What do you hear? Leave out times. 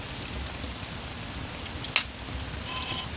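Logs burning in an open fireplace: a steady low rumble of the flames with scattered sharp pops and crackles from the wood.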